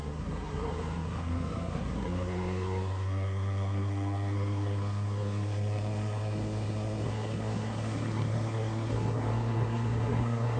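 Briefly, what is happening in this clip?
Small fishing boat's motor speeding up and running at speed.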